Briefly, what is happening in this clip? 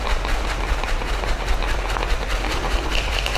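Rapid, even tapping on a stainless-steel wire-mesh sieve as flour is shaken through it, the nuts and dried fruit left in the mesh rattling at each tap.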